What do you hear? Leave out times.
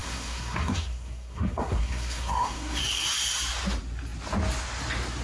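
Two 4-ton hydraulic floor jacks, a Daytona and a Big Red, being pumped by their long handles side by side.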